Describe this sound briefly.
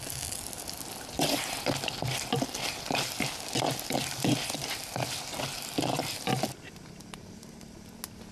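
Chunks of meat frying in hot oil in a blackened pot, a dense sizzle full of clicks and pops.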